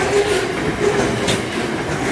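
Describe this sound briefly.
Diesel-hauled intermodal freight train passing at speed, a steady loud rumble of container wagons with wheels clicking over the rail joints.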